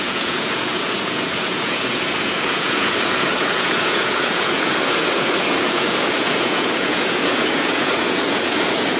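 HO scale model freight train with Rivarossi diesel locomotives running on sectional track: a steady rushing of wheels on rails and motor hum, growing a little louder about three seconds in as the train passes close by.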